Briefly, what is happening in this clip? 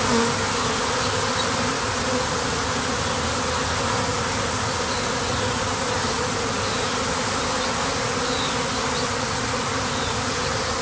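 A swarm of honeybees flying all around, a dense, steady buzzing hum of many wingbeats.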